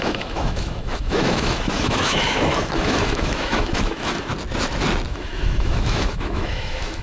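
Skis sliding through deep powder snow: an uneven rushing hiss with a sharper swish about two seconds in, over a low rumble of wind on the microphone.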